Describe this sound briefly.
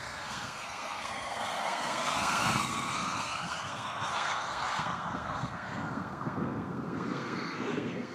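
Wren 54 model turbojet of a radio-controlled Boomerang Nano jet running in flight.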